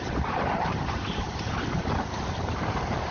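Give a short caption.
Surf washing in on the beach, with wind blowing across the microphone.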